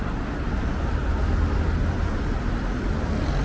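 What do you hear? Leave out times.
Street traffic: a steady rumble of passing cars.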